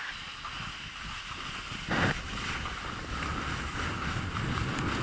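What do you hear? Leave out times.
Wind rushing over the microphone of a body-worn action camera at skiing speed, mixed with the hiss and scrape of skis carving on groomed snow.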